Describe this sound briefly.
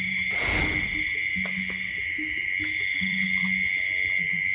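Night insect chorus, a steady high-pitched trill.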